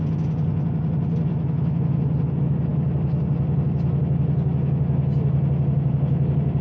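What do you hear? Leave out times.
Cabin sound of a 2009 Granbird Sunshine coach cruising: its Powertec 425 PS straight-six VGT turbo diesel drones steadily at a constant pitch under road and tyre noise.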